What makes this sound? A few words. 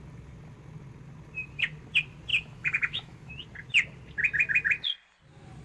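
birds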